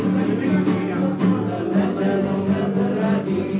Bratislava, Drevená dedina - Trampský večer - Tramp evening
Every wednesday evening Bratislava‘s Tramps are gathering in some of the few remaining long standing pubs to celebrate their tradition, drinking and singing together.
Bratislava, Slovakia, 19 March, ~20:00